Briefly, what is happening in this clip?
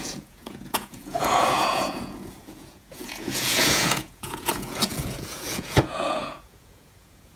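Cardboard shipping box being opened by hand.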